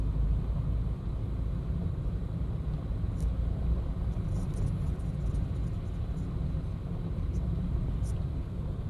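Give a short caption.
Steady low rumble of a car's engine and tyres on the road, heard from inside the cabin while driving, with a couple of faint clicks.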